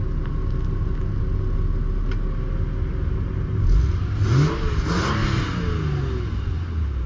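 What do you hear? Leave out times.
2000 Honda Accord EX engine running with no exhaust system, only a short open pipe, giving a loud, steady low rumble as the car creeps closer.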